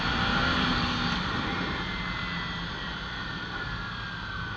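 Kawasaki Ninja 300 motorcycle's parallel-twin engine running under way, with road and wind noise. Its whine falls slowly in pitch and the sound eases off as the bike slows.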